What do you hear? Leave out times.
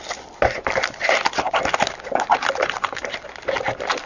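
Trading card packs and their cardboard box being handled and torn open.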